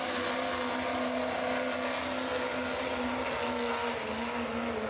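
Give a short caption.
Pulling truck's engine at full throttle dragging the weight sled down the track.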